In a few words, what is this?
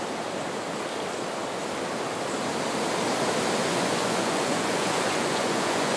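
wind and water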